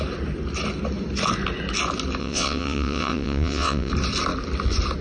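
Handling noise: irregular sharp clicks and crunchy crackles, a few each second, over a low rumble.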